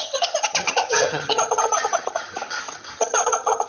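A toddler laughing in two bouts of quick, repeated bursts, the second shorter, about three seconds in.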